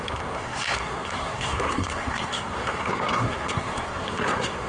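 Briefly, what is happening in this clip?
A toddler's plastic tricycle rolling on a concrete sidewalk: its hard plastic wheels make an uneven rumble, broken by many scattered clicks and knocks.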